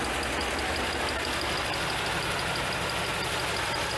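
1988 Pontiac Trans Am GTA's tuned-port V8 running steadily, with a faint high tick repeating several times a second. It is not running right, which the owners think could be a vacuum leak or a fuel mixture fault.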